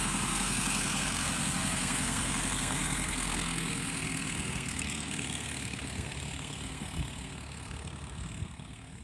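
1959 Piper PA-18A Super Cub's piston engine and propeller running as the plane taxis away, steady at first and then growing fainter from about three and a half seconds in.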